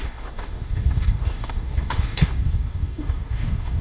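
Bicycle rolling along a concrete sidewalk: a steady low rumble of wind and tyres with irregular sharp rattling clicks.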